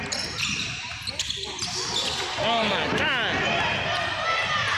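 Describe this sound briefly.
Basketball game sounds on a gym court: the ball bouncing on the hardwood and sneakers squeaking.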